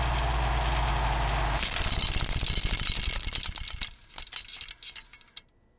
reel to reel tape machine start stop rewind with spinout flappy
flappy, tape, spinout, rewind, reel, stop, machine, start